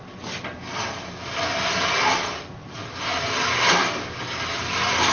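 Chamfer cutter shaving the edge of a steel bicycle bottom bracket shell as it is turned with a wrench: a rasping metal scrape in long strokes, breaking off briefly near the middle.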